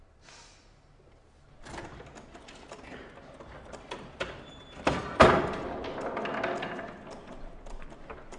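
Foosball table played in a performance: sharp knocks and clacks of rods, plastic players and ball against the table, scattered at first, with the loudest bang about five seconds in and busier clattering after it.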